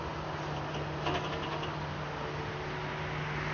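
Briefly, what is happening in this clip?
Jet engines of an Airbus A330-300, Rolls-Royce Trent 700 turbofans, running at taxi power as the airliner rolls slowly before its take-off.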